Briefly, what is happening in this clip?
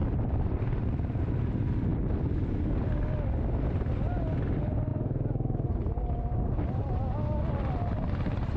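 Royal Enfield motorcycle running at road speed, heard from the bike with steady wind rush on the microphone.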